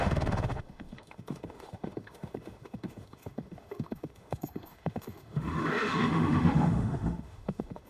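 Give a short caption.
Horse hooves clip-clopping in a rapid, continuous patter.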